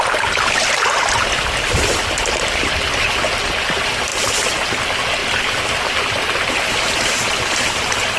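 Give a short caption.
Shallow water sloshing and splashing as a person wades and feels about in the water by hand, with three short bursts of splashing.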